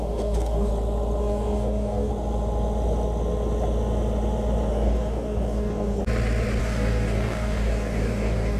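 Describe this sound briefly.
Diesel engine of heavy earthmoving machinery running steadily with a constant pitched drone and deep rumble.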